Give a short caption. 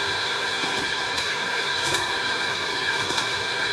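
1850s Sharp & Stewart belt-driven slotting machine running and cutting, its ram stroking up and down with a faint regular tick each stroke, over a steady hum with several held tones. The connecting rod has a little play, quietened with thick gear oil.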